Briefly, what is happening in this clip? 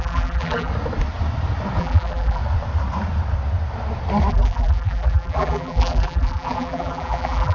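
Wind buffeting the microphone during a road bike ride, a loud steady low rumble.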